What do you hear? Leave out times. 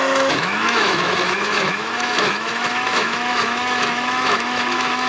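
Electric mixer-grinder blending watermelon chunks into juice.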